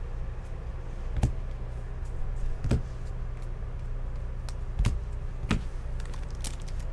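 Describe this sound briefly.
Baseball trading cards being handled and sorted through a stack.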